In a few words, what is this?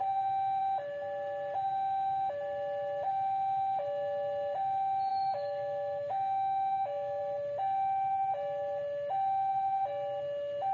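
level crossing alarm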